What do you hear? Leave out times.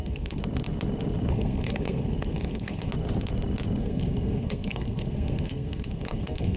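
Wood fire burning: frequent, irregular sharp crackles and pops over a steady low rumble of the flames.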